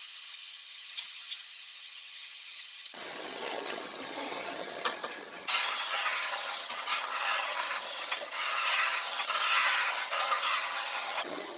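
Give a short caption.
A metal storage cabinet is opened.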